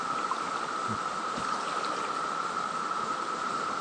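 Chorus of Brood X periodical (17-year) cicadas: a steady, unbroken high drone from many insects at once, over a soft wash of noise.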